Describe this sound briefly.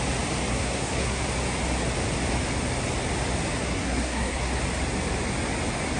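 Flash floodwater rushing down a concrete driveway and pouring over a low wall into a channel: a steady rush of water with a deep rumble underneath.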